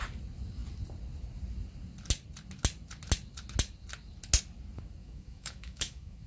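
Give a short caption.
Wind rumbling on the microphone.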